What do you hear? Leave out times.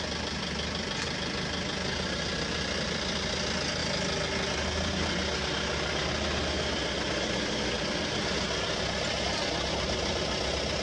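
Safari vehicle's engine idling steadily, with a low, even throb.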